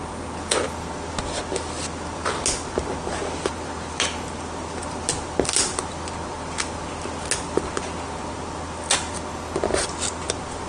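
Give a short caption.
Small craft tools working on paper stickers: irregular sharp clicks and snips, about a dozen, as tweezers press the sticker pieces down and small scissors trim them.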